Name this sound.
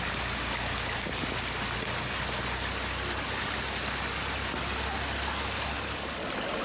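stream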